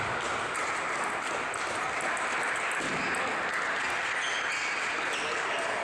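Table tennis balls striking bats and tables in a tournament hall, over a steady wash of hall noise from other tables and onlookers.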